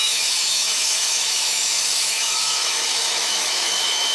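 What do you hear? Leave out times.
Table saw running, its blade cutting a kerf through a melamine-faced particle board sled base.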